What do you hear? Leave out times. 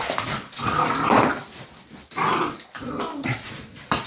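Puppies growling and yipping in short bursts as they play-fight over a ball toy, with scattered clicks and scuffles on the floor.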